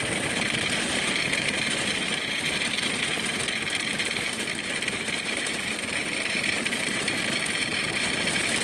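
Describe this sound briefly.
Steady, loud rushing noise of an ice yacht's runners sliding over the ice at speed, mixed with wind on the microphone.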